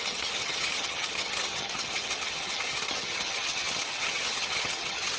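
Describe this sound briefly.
Stick-welding arc from a 3 mm TMU-21U electrode at 120 A on a vertical joint, powered by a Wert inverter welder with a choke.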